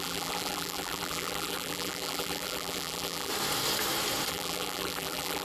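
Mashed potato and spices frying in oil in a steel pot, a steady sizzle, with a faint tap about four seconds in.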